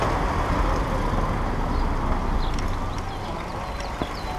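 Wind buffeting and tyre rumble picked up while riding a bicycle along a paved street, with a few faint high ticks about two and a half seconds in.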